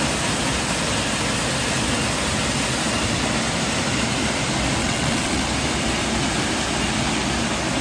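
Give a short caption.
A small waterfall dropping into a pool: an even, unbroken rush of falling water.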